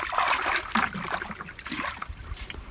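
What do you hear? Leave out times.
Bare feet wading through shallow muddy water in a waterlogged tractor rut, sloshing with irregular small splashes.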